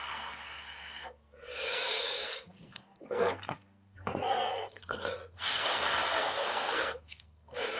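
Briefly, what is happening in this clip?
Mouth sounds of a man eating sea-snail stew.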